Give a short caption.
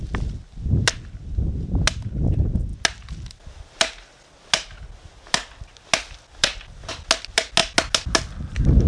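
Camp hatchet's steel head chopping a stick against a wooden stump.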